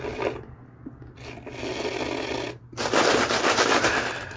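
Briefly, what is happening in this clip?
Paper fast-food soda cup being handled and drunk from, in several noisy bursts of rattling and slurping.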